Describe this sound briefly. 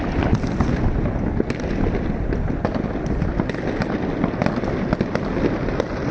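Fireworks: a dense, unbroken crackle of many overlapping bangs and pops, many rockets and firecrackers going off at once.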